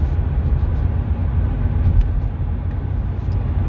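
Car driving on a motorway, heard from inside the cabin: a steady low rumble of tyre and engine noise.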